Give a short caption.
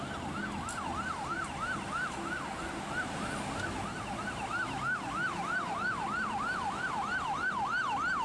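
Emergency vehicle siren on a fast yelp.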